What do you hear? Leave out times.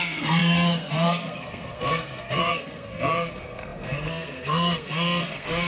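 Losi MTXL RC monster truck's small two-stroke petrol engine, buzzing steadily at low throttle between repeated short bursts of revving that rise and fall in pitch, with a few longer, bigger revs as the truck is driven hard.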